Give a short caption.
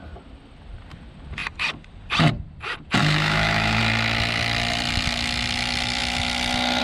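Ryobi cordless drill boring a pilot hole for a lag screw through a knot in a wooden log.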